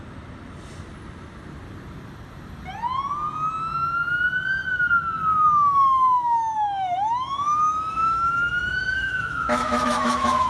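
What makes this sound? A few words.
siren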